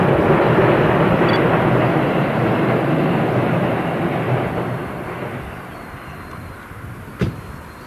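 A train running past, its rumble and rail noise fading away over the first half, then a single sharp click near the end.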